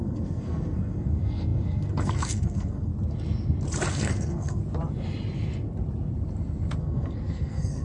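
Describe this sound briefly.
Steady low rumble of a fishing boat's idling engine, with scattered sharp clicks and murmured voices over it.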